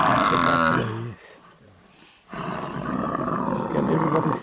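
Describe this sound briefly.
Deep animal calls at a lion kill on a buffalo bull being suffocated: three loud, drawn-out calls, each sliding down in pitch, the first the loudest.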